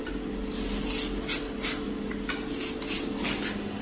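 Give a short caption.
Kitchen knife peeling and slicing apples: faint, crisp scraping and cutting strokes of the blade through the skin and flesh, irregular and now and then in quick runs, over a faint steady hum.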